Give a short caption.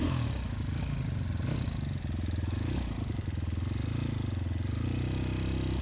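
A 250 cc enduro motorcycle engine heard from on board the bike while it is ridden. The revs rise and fall continually as the throttle is worked on and off through the trail's bumps and turns.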